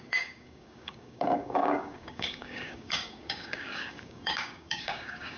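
A spoon clinking and scraping against bowls as cherry tomatoes are spooned in and stirred into guacamole, giving about ten irregular sharp clicks.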